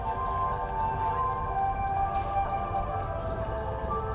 Tambon Hang Dong, Amphoe Hot, Chang Wat Chiang Mai, Thailand - Fahrender Händler Chom Thong bei Puh Anna
A pedler driving by in some distance from Puh Annas guesthouse, resonating nicely in the natural sounds of the surrounding.